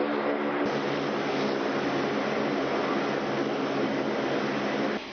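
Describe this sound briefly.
C-130 Hercules transport taxiing, its four turboprop engines and propellers giving a loud, steady, many-toned drone over rushing noise.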